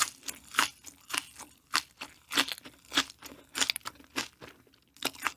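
Close-miked chewing of crunchy food: a steady run of crunches, a little under two a second, that fades out near the end.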